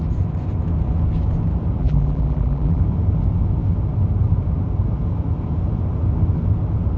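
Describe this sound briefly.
Steady low road and engine noise inside a moving car's cabin.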